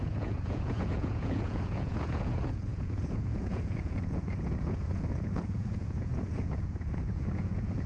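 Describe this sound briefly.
Heavy wind rushing over the microphone of a camera on a moving motorcycle, over the low, steady running of the Royal Enfield Thunderbird 500's single-cylinder engine.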